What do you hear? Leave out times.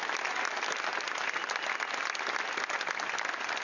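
Audience applauding steadily, a dense sustained clapping.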